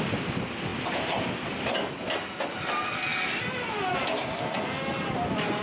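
Strong wind buffeting the microphone with harbour water beneath, broken by several sharp knocks.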